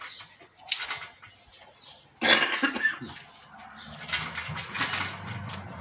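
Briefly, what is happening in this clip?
Hand pruning shears snipping dormant grapevine canes in sharp clicks.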